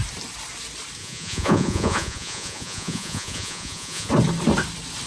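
Water-wheel-driven wooden pestle mill working: twice, a heavy wooden thud followed by a lighter knock a fraction of a second later, in an even rhythm about every two and a half seconds.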